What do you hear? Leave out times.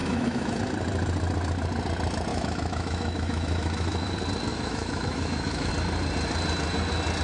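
Northern Ireland Railways Class 450 'Castle' diesel-electric multiple unit running under power as it departs the station and passes, its English Electric diesel engine giving a steady low drone that grows heavier as the train gathers speed.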